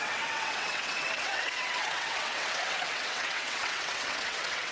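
Large seated audience applauding steadily, with a few voices calling out from the crowd.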